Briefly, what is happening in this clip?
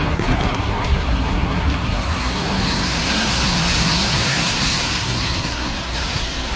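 Wind buffeting the bicycle-mounted camera's microphone over the hiss of bicycle tyres on wet, slushy pavement, with road traffic passing.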